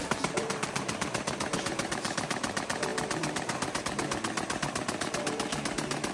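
M60 belt-fed machine gun in 7.62×51mm firing one long full-auto burst, about ten shots a second, without a break.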